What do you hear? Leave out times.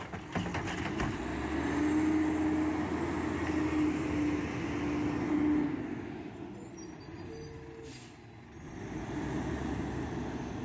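Mack LEU garbage truck with a Heil Curotto Can arm working a cart pickup. Its air brakes hiss as it stops. Clanks and bangs follow as the arm grabs, lifts and dumps the cart, all over the running diesel engine.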